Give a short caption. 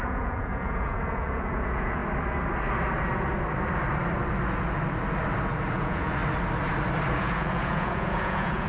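Large four-engine military jet transport passing low overhead, its jet engines making loud, steady noise with a faint whine that slowly shifts in pitch. It is flying low on a touch-and-go practice circuit.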